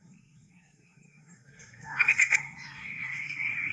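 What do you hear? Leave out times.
Yellow-vented bulbul calling.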